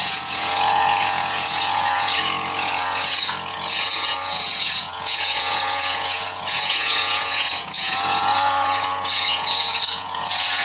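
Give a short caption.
Backpack petrol brush cutter fitted with a metal cutting blade, running continuously.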